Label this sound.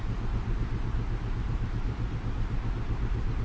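white noise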